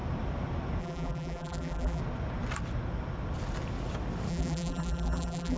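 Steady rumble of road traffic, with a brief click about two and a half seconds in.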